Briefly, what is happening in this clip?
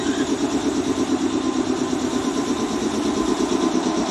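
Meitetsu Seto Line red electric train running with wheel noise, its motor whine rising steadily in pitch as it accelerates.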